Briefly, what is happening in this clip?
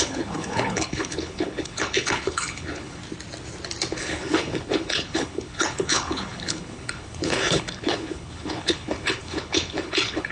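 Close-miked chewing of fresh raw red chili peppers: a steady run of sharp, crisp crunches with softer wet mouth sounds in between.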